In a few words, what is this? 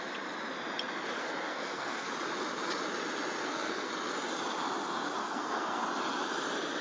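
camping stove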